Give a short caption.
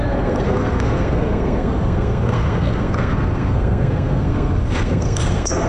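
Basketball gym crowd noise: scattered voices chattering over a loud, steady low rumble.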